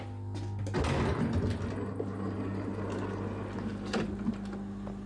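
Class 323 electric train's sliding passenger door opening with a loud thump about a second in, followed by open-air platform noise and a low steady hum, with a few sharp clicks.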